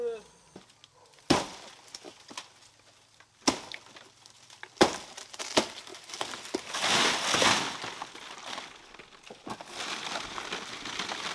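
Dry palm fronds and foliage being broken off and pulled, a few sharp cracks in the first half, then a longer stretch of rustling and crackling leaves.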